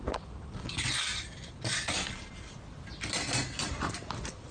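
Metal pieces of a shashlik picnic set (steel skewers, forks, tray, metal shot cups) clinking and knocking in their case as it is handled: a handful of sharp clinks spread through, with a short rattle about a second in.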